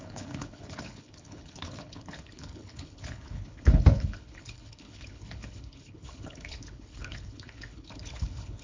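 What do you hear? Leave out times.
Hands swishing and rinsing fresh herbs and green onions in a bowl of water in a kitchen sink: irregular splashing and dripping.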